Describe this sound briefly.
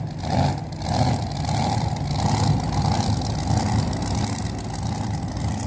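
Supercharged, alcohol-burning circuit race boat's engine running hard at speed.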